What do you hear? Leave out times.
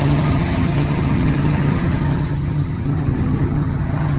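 Long March 7 rocket's kerosene-oxygen engines at ignition and liftoff, heard close to the launch pad: a loud, deep, steady rumble that starts abruptly.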